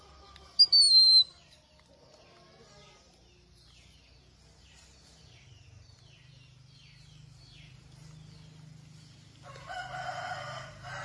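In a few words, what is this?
rooster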